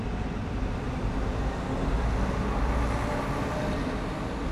Nova Gorica, Nova Gorica, Slovenija - Train station Nova Gorica Departure to Bohinjska Bistrica
Departure of passenger train at 11:20 from Nova Gorica to Bohinjska Bistrica. Zoom H5 with LOM Uši Pro.